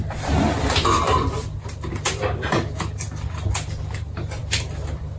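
Scattered light taps, clicks and rubbing as a PVC wall panel is handled and pressed against the wall.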